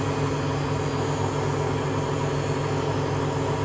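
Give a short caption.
Hotpoint Aquarius WMA32 washing machine on a test spin, its empty drum spinning at a steady speed with a constant motor hum and a few held tones.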